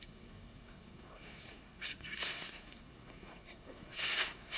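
Funchoza glass noodles slurped off chopsticks: two loud, breathy slurps near the end, with a softer burst of the same kind about two seconds in.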